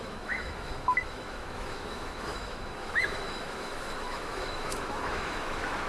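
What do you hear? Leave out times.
City street traffic: motor vehicles passing one after another.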